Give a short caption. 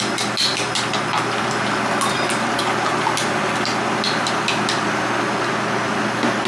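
Wooden chopsticks beating egg in a small bowl, clicking against the bowl in quick light taps.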